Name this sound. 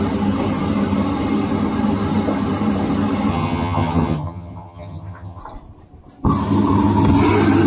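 washing machine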